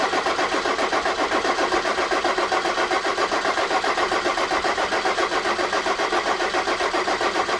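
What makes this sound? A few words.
engine cranking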